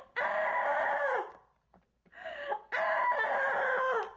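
A woman screaming in fright: two long, high screams, each preceded by a shorter cry.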